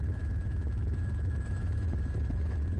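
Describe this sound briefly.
Helicopter heard from on board: a steady, unbroken drone of rotor and engine, heaviest in the low end, with thin steady high tones over it.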